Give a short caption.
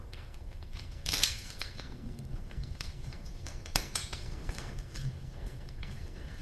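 Bolts and hand tools on an engine block: scattered small metal clicks and clinks, with latex-glove rustle, as the timing chain tensioner's long bolts are threaded in by hand.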